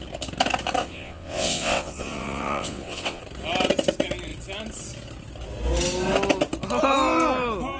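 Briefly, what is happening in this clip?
Two Metal Fight Beyblade tops spinning in a plastic stadium and clashing, with sharp clicks at irregular moments as their metal wheels hit, under people talking.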